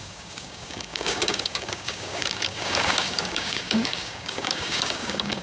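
A sharp click right at the start, then a run of irregular clicks, knocks and rustles that grow louder, as the camcorder is picked up and carried over grass.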